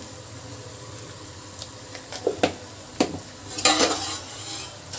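Onion-tomato masala sizzling gently in a metal kadhai. About two seconds in come a few sharp metal clinks, then a short burst of clinks and scraping of a utensil against the pan near four seconds in.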